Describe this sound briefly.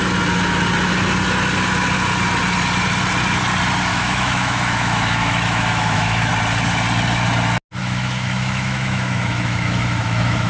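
Small crawler rice harvester's engine running steadily under load as it cuts through standing rice.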